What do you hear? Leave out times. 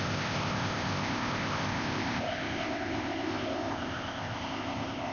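SANY motor grader's diesel engine running steadily as the machine pushes and spreads gravel, with small motorbikes passing. The engine's pitch shifts a few times.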